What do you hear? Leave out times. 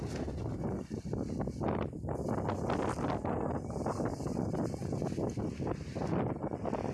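Wind buffeting a phone's microphone.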